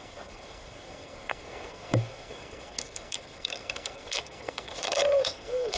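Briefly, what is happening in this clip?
Scattered sharp clicks and light knocks of a hunter's movements and rifle handling.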